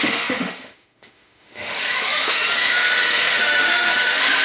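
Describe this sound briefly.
Hoover floor scrubber's brush motor spinning homemade bristle brushes on a dry floor, a pitched whine in three spells.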